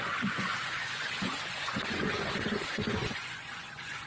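Steady hiss of water spraying from a handheld battery-powered portable shower head, splashing onto a baby and into a shallow plastic bath tub.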